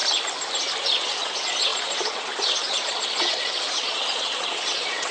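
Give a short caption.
Mountain stream rushing steadily over rocks, with small birds chirping again and again above the water.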